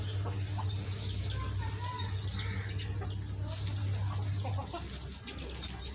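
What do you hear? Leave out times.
Chickens clucking softly, with a few short calls, among a rooster and hens pecking in dirt.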